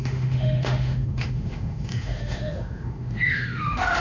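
A dog whining in the background: a high cry that falls in pitch near the end, over a steady low hum and a few sharp clicks.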